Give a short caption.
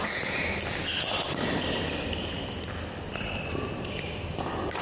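Badminton rally: rackets striking a shuttlecock again and again at an irregular pace, with short high squeaks of court shoes on the floor between hits.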